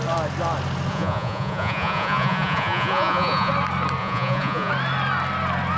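Several distant voices calling and shouting over one another, growing busier about one and a half seconds in, over a steady low hum.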